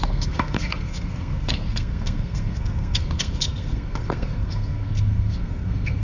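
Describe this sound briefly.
Tennis rally on an outdoor hard court.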